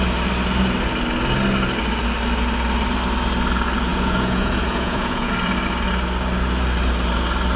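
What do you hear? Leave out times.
Kawasaki JS550 stand-up jet ski's two-stroke twin engine running steadily under way.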